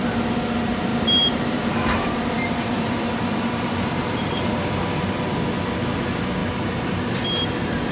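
Mitutoyo Bright Apex A710 coordinate measuring machine on an automatic measuring run: short high beeps about every three seconds as the touch probe registers each point, over a steady low hum.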